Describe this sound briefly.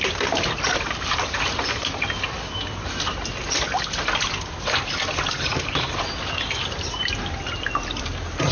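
Water splashing and sloshing in a steel basin as a raw fish is washed by hand, in several short spells with clicks and knocks between them.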